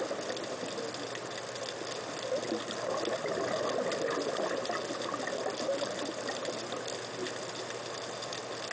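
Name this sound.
scuba bubbles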